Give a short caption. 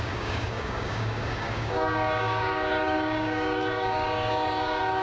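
Union Pacific diesel locomotive's air horn sounding two long blasts.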